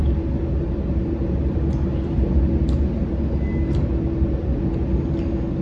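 Eating sounds: a fork clicking against a plate a handful of times while a mouthful is chewed, over a steady low room hum.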